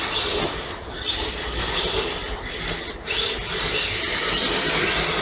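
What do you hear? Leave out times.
Yokomo Drift Master RC drift cars sliding on a polished stone floor.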